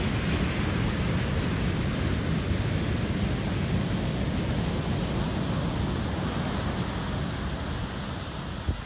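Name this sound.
ocean surf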